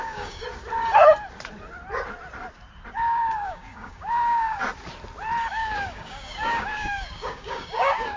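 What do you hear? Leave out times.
Hunting beagles baying while running a rabbit.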